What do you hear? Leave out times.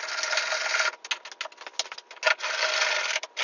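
Plastic headlight housing being worked back into a truck's front end by gloved hands.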